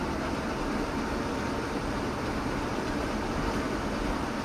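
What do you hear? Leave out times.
Steady engine and road noise from inside a moving bus.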